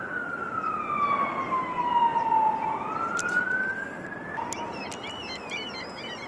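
Fire engine siren wailing in a slow sweep, falling in pitch and then rising again, cutting off abruptly about two-thirds of the way through. After it, many short high chirps, like small birds, sound over a steady traffic hiss.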